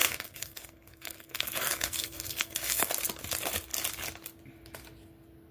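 Shiny plastic-foil wrapper of a Panini Prizm basketball card pack crinkling and tearing as it is ripped open by hand. The dense crackling dies away about five seconds in.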